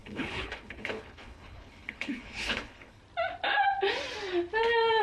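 A woman's long, wordless whining groan of frustration, wavering in pitch and held for over two seconds near the end, after a few seconds of soft breathy sounds.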